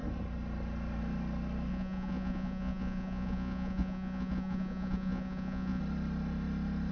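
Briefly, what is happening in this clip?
Polaris Scrambler 1000 ATV engine running at a steady cruising speed under way, a constant drone that hardly changes in pitch.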